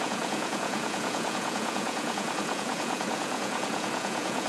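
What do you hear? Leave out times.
BMW M62TU 3.5-litre V8 idling steadily, heard from over the open engine bay: an even, healthy idle.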